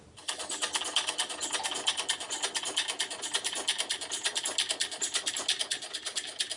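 A rapid, irregular clatter of small clicks, about a dozen a second, starting about half a second in and growing fainter toward the end.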